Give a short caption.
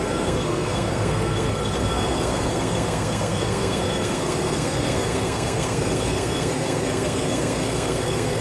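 Ship's engine-room machinery running, a loud, unbroken drone with a low rumble and a few steady whining tones over it.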